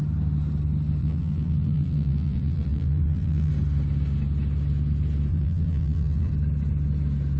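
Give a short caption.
Tractor engine running at a steady speed: an even, low drone that holds the same pitch throughout.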